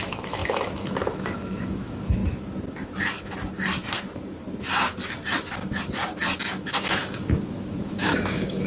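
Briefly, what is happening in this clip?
Scattered light clinks, taps and scraping of a steel pot against a steel mesh strainer and bowl as thick flaxseed gel is poured and strained.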